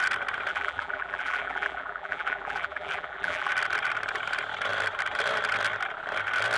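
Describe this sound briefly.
KTM 200 EXC two-stroke single-cylinder dirt bike engine running hard on a trail ride, its pitch rising and falling with the throttle, with knocks from the bike bouncing over the ground.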